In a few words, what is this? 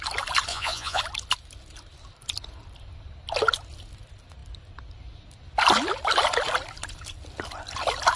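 fish splashing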